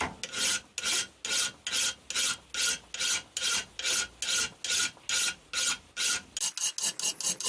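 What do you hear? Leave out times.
A flat hand file rasping across the cast-iron jaws of a Stanley mini anvil vice, in even back-and-forth strokes.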